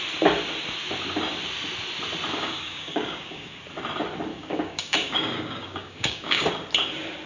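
Wooden spoon stirring thick cooked millet and jaggery syrup in a pressure cooker pot: a scraping, sloshing stir with irregular sharp knocks of the spoon against the pot, more of them in the second half.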